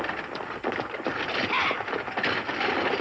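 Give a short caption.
Horse hoofbeats and the rattle of a stagecoach on a dirt road, a dense clatter that grows louder as it approaches.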